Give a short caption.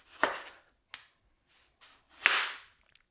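Knife slicing a tomato.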